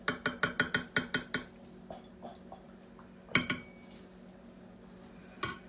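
A kitchen utensil scraping and knocking against a mixing bowl while batter is scraped out: a quick run of about eight clinks in the first second and a half, then two louder single knocks later on. A steady low hum runs underneath.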